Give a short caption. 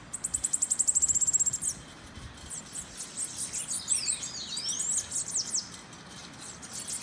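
Bananaquits (sibites) singing: high, thin chirps and quick sweeping notes.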